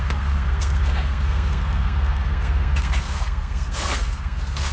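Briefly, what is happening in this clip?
Masonry work on a cinder block wall: scattered scrapes and knocks of a steel trowel working wet mortar and a concrete block being set into it.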